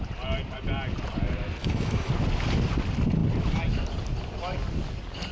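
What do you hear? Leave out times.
Boat's outboard motor running under wind rumble on the microphone.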